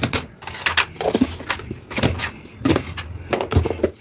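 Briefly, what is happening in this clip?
Plastic food-storage containers and their lids being handled, set down and fitted, giving a series of irregular light clicks and knocks.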